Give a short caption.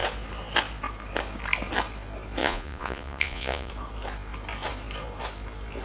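Close-miked biting, crunching and chewing of crispy deep-fried Sri Lankan snacks, wade and batter-fried chilies.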